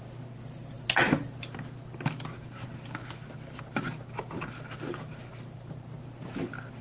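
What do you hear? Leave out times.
Handling noise from a bone conduction headset and its cardboard box.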